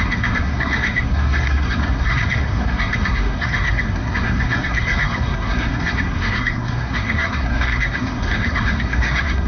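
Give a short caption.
Small electric motor of a rod-building turner running steadily as it spins a fishing rod during epoxy coating of a guide wrap.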